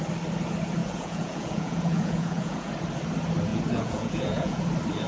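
A steady low mechanical hum from a running motor in the background.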